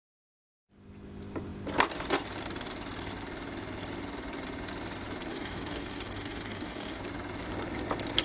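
A faint, steady mechanical whir with a low hum, coming in after about a second of silence, with a few clicks soon after it starts and again near the end.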